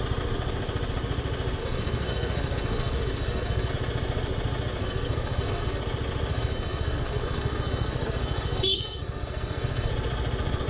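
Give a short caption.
Zontes X1 350's liquid-cooled single-cylinder engine idling steadily.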